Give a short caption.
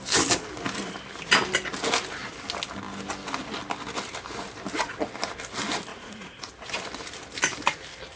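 Nylon webbing straps and fabric of a Shimoda Explore v2 camera backpack rustling and scraping as they are pulled and handled, with scattered short clicks.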